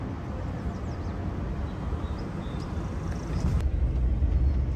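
A camper van driving slowly, heard from inside the cab as a low, steady rumble of engine and road noise. It grows louder about three and a half seconds in.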